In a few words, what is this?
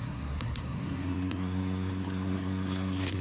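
handheld fan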